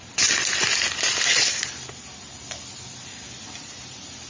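Crinkling and rustling of a baking powder packet for about a second and a half as the powder is tipped into a glass mixing bowl, then faint room tone with one small click near the end.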